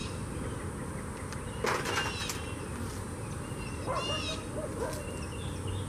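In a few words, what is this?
bird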